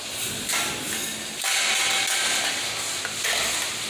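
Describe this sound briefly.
Handling noises at an electrical breaker panel.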